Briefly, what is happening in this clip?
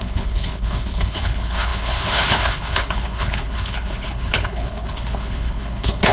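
Kitchen handling sounds: scattered clicks and knocks of utensils and containers.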